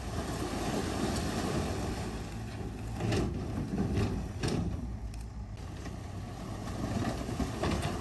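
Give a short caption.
Heavy diesel earthmoving machinery working.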